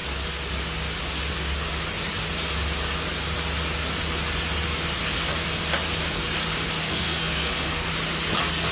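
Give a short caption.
Sliced onion, green chilies and garlic frying in hot oil in a pan: a steady sizzling hiss.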